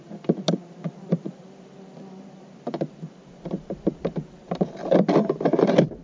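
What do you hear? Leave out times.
Metal locking bar clicking and knocking against the hard plastic tool boxes and their metal latches as it is threaded through the latch holes, a string of light sharp taps. A buzzing insect is heard among them.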